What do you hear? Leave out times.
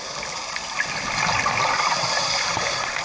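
Scuba divers breathing through regulators underwater.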